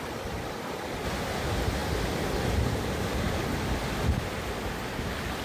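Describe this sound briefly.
Surf breaking and washing in the shallows, with wind gusting on the microphone and a couple of brief low bumps.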